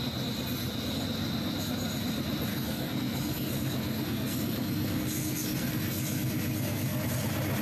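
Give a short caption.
Bangladeshi intercity passenger train hauled by a diesel locomotive, approaching and running through the station at speed. The rumble of the engine and the wheels on the rails grows steadily louder.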